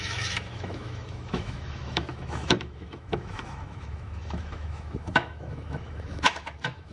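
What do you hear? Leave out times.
Scattered sharp clicks and knocks of a cordless ratchet and its socket being handled and fitted onto a bracket bolt among metal engine-bay parts.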